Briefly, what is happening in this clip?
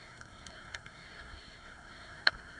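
Bicycle riding over a rough, potholed and puddled track, heard from the handlebars.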